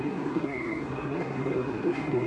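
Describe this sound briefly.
Diesel engine of a heavy earthmoving machine running.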